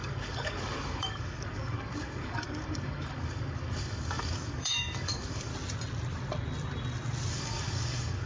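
Metal ladle clinking against a clay pot and serving bowl while soup is ladled out: a sharp clink about a second in and a louder one about five seconds in, over a steady low hum.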